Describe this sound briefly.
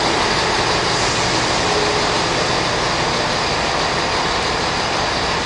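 A Northern diesel multiple unit running at the platform.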